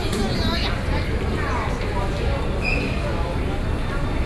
Huashan Road, Shanghai - Line 11 (Shanghai Metro)
from Jiaotong University Station to Xujiahui station, Walking through the subway station, Binaural recording, Zoom H6+ Soundman OKM II